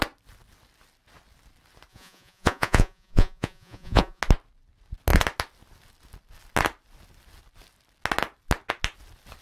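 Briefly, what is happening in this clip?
Bubble wrap being popped: sharp pops, singly and in quick clusters, at irregular intervals with short pauses between.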